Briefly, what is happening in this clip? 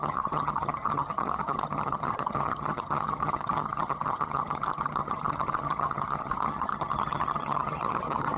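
Many horses' hooves clip-clopping on an asphalt road as a large loose herd moves past, a dense, unbroken clatter of overlapping hoofbeats.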